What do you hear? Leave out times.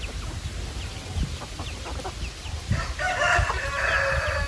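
Chickens clucking while they feed.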